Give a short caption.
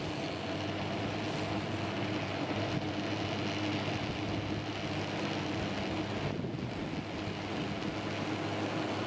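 Cable car running along its steel cable with a steady mechanical hum over a constant rush of wind on the microphone.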